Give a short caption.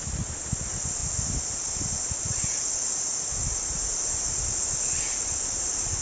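Steady high-pitched buzz of an insect chorus, with wind rumbling on the microphone. No howler monkey howls are heard.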